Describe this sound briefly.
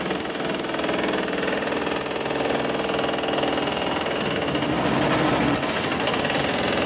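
Brokk 800 demolition robot's hydraulic breaker hammering rapidly and continuously at the slag built up on a steel ladle's mouth, knocking it loose.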